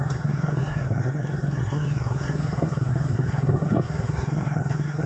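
Motorcycle engine running steadily at cruising speed, heard from the rider's seat.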